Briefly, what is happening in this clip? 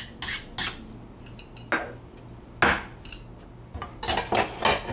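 Chopsticks clicking against a small bowl as stir-fried radish namul is arranged in it, about six quick clicks.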